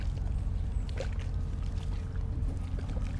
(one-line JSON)
{"title": "Berlin, Plänterwald, Spree - Saturday near river ambience", "date": "2014-10-18 11:50:00", "description": "place revisited, ambience on a rather warm autumn Saturday around noon, cement factory at work, boats passing, waves.\n(SD702, DPA4060)", "latitude": "52.49", "longitude": "13.49", "altitude": "23", "timezone": "Europe/Berlin"}